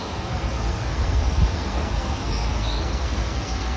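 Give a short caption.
Wind in bamboo leaves with a low, gusty rumble underneath, and a small bird chirping.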